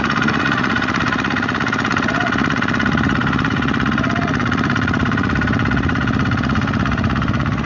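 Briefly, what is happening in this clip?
Kubota RT155 walking tractor's single-cylinder diesel engine running steadily under load with a knocking diesel beat as its lugged wheels churn through deep mud.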